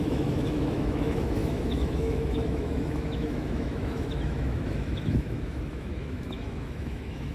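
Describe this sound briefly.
Outdoor street ambience: road traffic passing.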